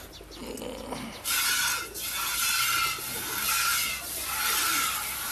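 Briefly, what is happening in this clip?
Hand-milking of a water buffalo.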